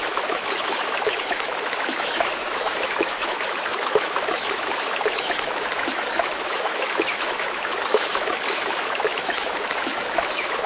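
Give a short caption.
Running water of a stream, a steady babbling with many small splashes and trickles.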